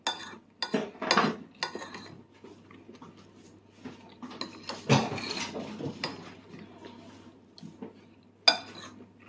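Cutlery and tableware clinking at a meal: scattered light clinks and scrapes of utensils against plates and bowls, a longer scrape about five seconds in and a sharp clink near the end.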